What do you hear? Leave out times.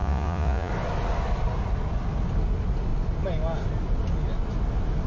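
Steady low rumble of a vehicle heard from inside its cabin, with faint voices now and then.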